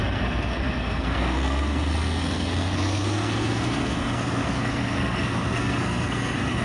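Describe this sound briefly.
Case IH 2188 Axial-Flow combine's six-cylinder diesel engine running.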